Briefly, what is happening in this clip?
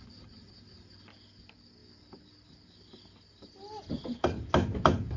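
A blade chopping notches into a green bamboo pole.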